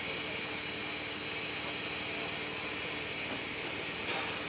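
FTPE-1200 bubble film machine running steadily: an even hiss, strongest in the high range, over a faint steady hum.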